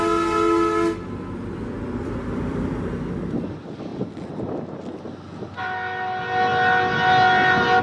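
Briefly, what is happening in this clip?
Metrolink MPI MP36PH-3C locomotive sounding its Nathan Airchimes air horn.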